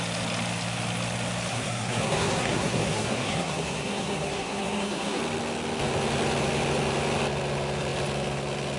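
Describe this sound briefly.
Engine of a Berti E-Trail remote-controlled tracked flail mulcher running steadily under load while the flail rotor shreds grass and scrub. Its pitch steps to a new steady level a few times.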